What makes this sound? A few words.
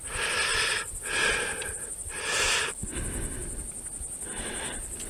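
breathing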